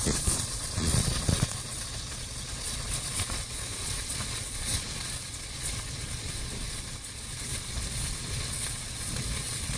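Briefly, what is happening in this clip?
Battered cookie deep-frying in hot oil.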